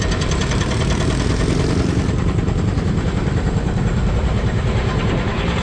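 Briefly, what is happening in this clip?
Steady road noise from a moving vehicle: engine and traffic sound with wind rushing over the camera's microphone.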